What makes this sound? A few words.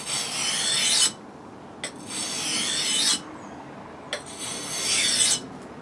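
axe sharpening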